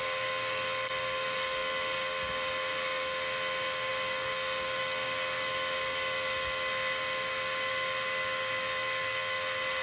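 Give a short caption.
Small handheld electric charcoal blower running steadily with an even, high-pitched motor hum as it blows air onto glowing charcoal to get the barbecue fire going.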